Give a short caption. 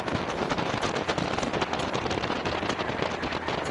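Polaris Slingshot three-wheeler's engine running steadily while riding, under heavy wind buffeting on the microphone, with frequent brief crackles.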